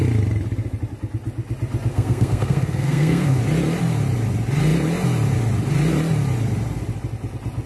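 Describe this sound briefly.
Suzuki Satria FU's 150 cc single-cylinder DOHC engine idling steadily on its stand.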